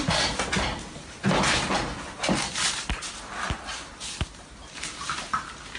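Labrador puppies moving about and playing, with a short scuffling burst about one and a half seconds in and three sharp knocks a little over a second apart near the middle.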